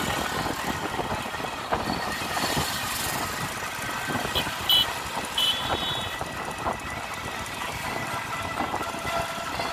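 Riding noise from a two-wheeler moving through road traffic: a steady rumble of wind on the microphone mixed with engine and tyre noise. Two short high-pitched beeps sound about halfway through.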